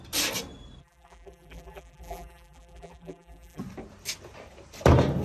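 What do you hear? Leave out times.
Plastic drums being tipped, rolled and set down on a tractor trolley's metal bed. Hollow knocks, scrapes and rumbles come in several bouts with quieter gaps between.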